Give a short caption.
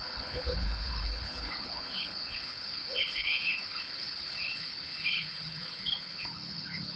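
Steady high-pitched chorus of crickets.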